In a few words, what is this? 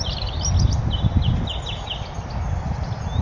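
songbird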